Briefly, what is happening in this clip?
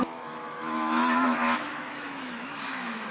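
Hill-climb rally cars racing past at full throttle, their engines revving high and held there. The engine pitch drops on gear changes and braking and climbs again, and the sound jumps abruptly between separate passes.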